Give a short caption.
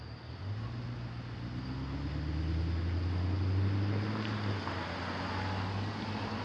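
Railway crossing warning bell ringing in a steady, rapid ding-ding pattern.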